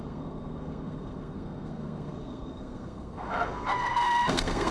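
In-car dashcam audio of road and engine noise, then, about three and a half seconds in, a loud high-pitched squeal lasting about a second and a half, typical of tyres skidding as the car brakes hard to avoid hitting the car in front.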